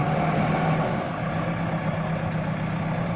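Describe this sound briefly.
JCB 3DX backhoe loader's diesel engine working as the front loader bucket pushes and lifts soil.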